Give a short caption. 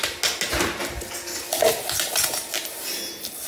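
Scattered light clicks, taps and short scrapes of hands and a plastic container against a stainless steel mixing bowl, as an ingredient is poured and handled in the bowl.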